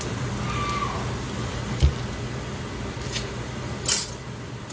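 Birria broth dripping and splashing back into the pot as a dipped tortilla is lifted out. A dull knock comes about two seconds in, and a short sharp hiss about four seconds in.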